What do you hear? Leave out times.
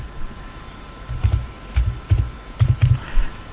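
Computer keyboard typing: soft, irregular keystrokes in short runs as a name is typed.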